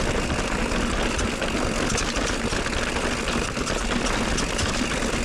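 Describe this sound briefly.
Mountain bike riding over a rough, rocky trail: a steady rumble of tyres and wind on the microphone, with frequent clatter and knocks from the bike.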